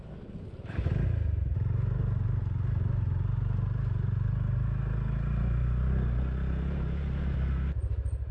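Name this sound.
motorcycle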